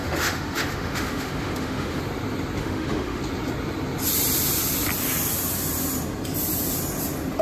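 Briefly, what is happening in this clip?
Inside an R62A subway car: a burst of hiss.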